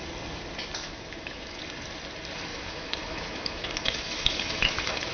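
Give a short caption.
Tempura-battered bitter melon deep-frying in hot oil in an electric deep fryer.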